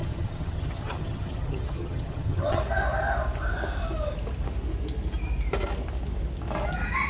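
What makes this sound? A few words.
rooster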